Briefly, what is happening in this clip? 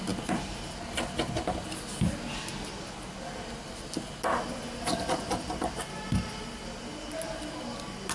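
Scattered small clicks and taps of a smartphone's internal plastic and metal parts and a precision screwdriver being handled during reassembly, at irregular intervals, with a few sharper clicks standing out.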